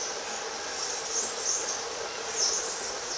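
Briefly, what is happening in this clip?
Insects chirping in short, high, buzzy bursts that come and go irregularly, over a faint steady hum.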